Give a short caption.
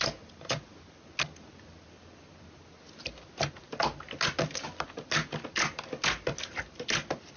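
Hands squeezing and poking slime, giving wet clicks and pops.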